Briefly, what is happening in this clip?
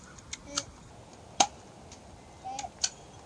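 Airsoft gun firing shot after shot: sharp snapping clicks, about eight to ten at uneven intervals.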